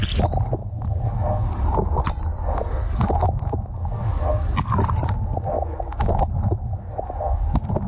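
Dishwasher wash cycle heard from inside the tub: jets from the spray arms rain water over the dishes and racks in a continuous splashing wash. A steady low hum from the circulation pump runs underneath, and many sharp ticks come from water striking.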